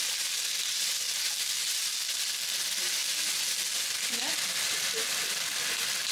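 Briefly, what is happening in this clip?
Vegetables sizzling steadily in a hot pan. Faint voices are talking in the background.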